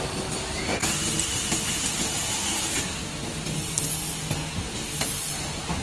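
Cordless drill running for about two seconds, starting about half a second in with a rising whine, as it turns the threaded height adjuster of a plastic adjustable pedestal. Knocks of the plastic pedestal sections being handled follow.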